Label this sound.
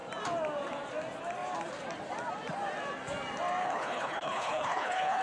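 crowd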